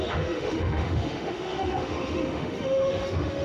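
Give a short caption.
An R142A New York City subway train running along the track: a steady rumble with held whining tones that shift in pitch, and thumps of the wheels over the rail joints.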